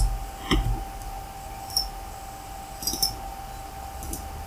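Computer mouse clicking: a handful of short, scattered clicks, over a faint steady hum.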